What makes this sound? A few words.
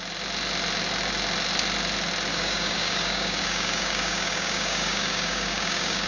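oven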